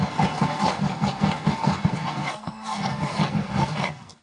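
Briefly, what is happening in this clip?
Hand-held stick (immersion) blender running in a plastic pitcher of soap batter, mixing coconut fragrance oil into cold-process soap.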